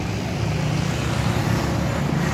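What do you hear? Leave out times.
Motor vehicle engines running: a steady low engine hum.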